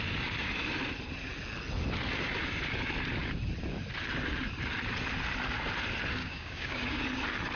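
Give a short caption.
Mountain bike ridden fast over dirt trail: continuous tyre rumble on dirt and wind buffeting the microphone, dropping away briefly several times.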